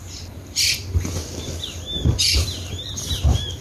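Shorts being handled and picked up off a bed: two brief fabric swishes and a few soft knocks. A few faint high bird chirps sound in the background around the middle.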